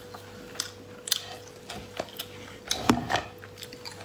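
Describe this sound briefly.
Hard shell of a whole cooked lobster clicking and cracking as it is gripped and twisted apart by hand: scattered sharp snaps.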